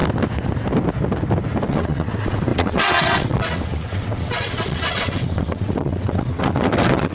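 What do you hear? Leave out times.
Wind and road noise from a moving vehicle.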